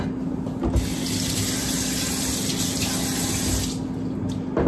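Kitchen faucet running into a steel sink for about three seconds, the water rinsing the sharpening stone, then shut off. A knock just at the start and sharp knocks near the end as the stone is handled.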